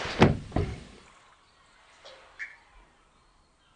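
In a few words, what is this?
bang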